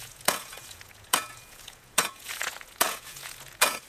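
Hoe blade striking dry soil five times at an even pace, a little under a second apart, some blows with a faint metallic ring, digging holes to plant corn.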